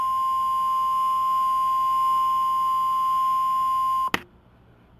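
NOAA Weather Radio warning alarm tone: a single steady tone near 1 kHz held for about four seconds, cut off with a click, then faint radio hiss.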